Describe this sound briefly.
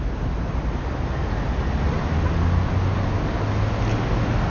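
City street traffic: the steady noise of cars running and passing.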